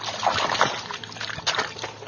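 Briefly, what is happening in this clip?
Muddy water sloshing and splashing in a metal basin as a hand churns and scrubs a small plastic toy airplane under the surface, with irregular splashes and drips.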